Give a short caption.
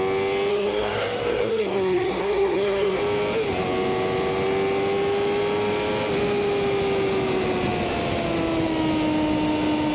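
Sport motorcycle's engine at racing speed, heard close from a camera mounted low on the bike. The pitch falls as the rider slows into a corner, holds low and steady through the long bend.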